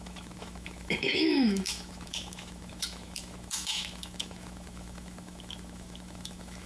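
Crab leg shell being cracked and pulled apart by hand: a run of sharp cracks and snaps, most of them between about one and a half and four and a half seconds in.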